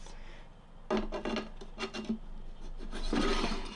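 Glass tarantula enclosure being handled while its door is tried for fit against a cork bark piece: a sharp knock about half a second in, then glass rubbing and scraping, loudest shortly before the end.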